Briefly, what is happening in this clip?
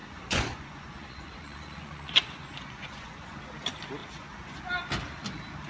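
Engines of police cars and a truck running slowly at low speed, a steady low rumble.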